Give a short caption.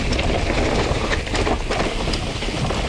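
Wind buffeting the camera microphone on a moving mountain bike, over steady tyre noise on a wet, muddy trail and scattered clicks and knocks from the bike rattling over rough ground.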